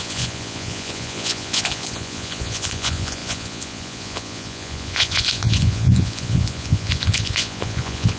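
Dry plant sheaths and leaves tearing and crackling as freshly cut wild bamboo shoots are stripped and handled by hand, with scattered sharp clicks and a few soft thumps a little past the middle.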